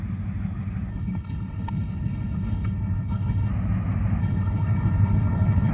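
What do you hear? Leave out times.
Express train of LHB coaches approaching at high speed and growing louder.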